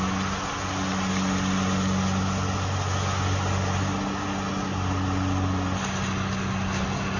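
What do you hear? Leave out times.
Diesel engine of a long-reach dredging excavator on a pontoon running steadily under hydraulic load as it works the bucket, a low hum that swells and eases a few times.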